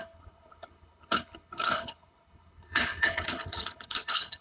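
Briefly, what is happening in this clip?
Scattered metal clinks and knocks of an adjustable wrench against the brass fittings on a gas cylinder valve, in short separate strikes with pauses between them.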